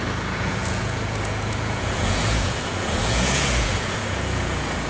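Holden Captiva's 2.2-litre four-cylinder diesel engine running, heard from inside the cabin, with the revs raised in Park so that it swells louder twice in the middle.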